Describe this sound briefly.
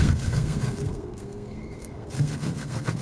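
Dry amaranth seed heads rubbed by hand against a wire-mesh screen, a scratchy, crackling rustle as the seed is threshed out of the heads.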